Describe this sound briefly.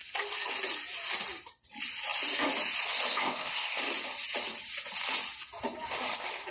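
Clear plastic wrapping crinkling and rustling as it is pulled and peeled off a new gas stove, loud and continuous.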